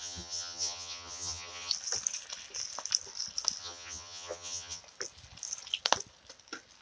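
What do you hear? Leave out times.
Fish and prawns deep-frying in hot oil in an iron wok: continuous sizzling with a dense, fine crackle and popping.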